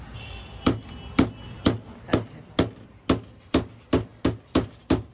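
About a dozen sharp metal knocks on a car steering rack housing, roughly two a second and quickening toward the end, as the greased rack rod is worked into the housing to seat it.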